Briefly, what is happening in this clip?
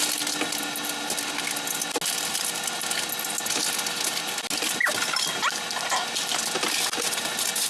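Paper wrapping: tissue and wrapping paper rustling and crinkling in many small clicks.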